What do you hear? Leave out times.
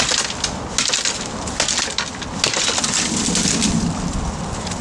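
Dead wood cracking and snapping.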